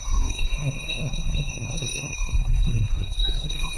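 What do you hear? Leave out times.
Bells on a flock of sheep ringing and clinking, several overlapping ringing tones, with wind buffeting the microphone.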